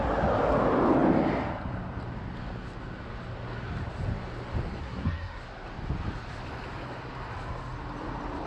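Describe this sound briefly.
Road traffic heard from a bicycle on the road shoulder.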